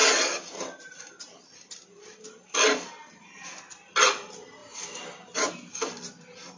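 A metal spoon stirring and scraping dry poha (flattened rice) around a pan, in five separate strokes; the longest come at the start and near the end.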